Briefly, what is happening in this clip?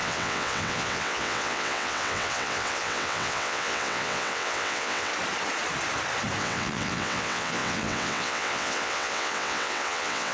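Steady rainfall, an even hiss of rain on leaves and grass.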